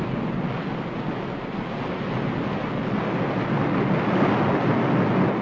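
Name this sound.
rushing noise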